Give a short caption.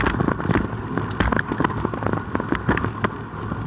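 Wind rushing over the microphone and tyre and road noise from a road bicycle in motion, steady throughout, with many small scattered knocks and rattles.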